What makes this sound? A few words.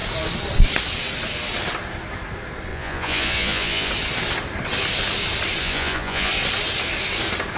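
pick-and-place robot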